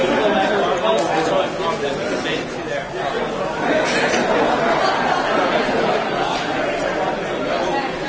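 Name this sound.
crowd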